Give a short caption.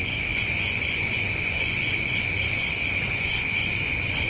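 Night chorus of crickets and other insects.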